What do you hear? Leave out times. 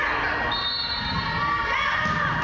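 Volleyball play in a gymnasium: a ball is struck and bounces on the hardwood floor, many sharp knocks echoing in the hall, over the voices of players and spectators calling out.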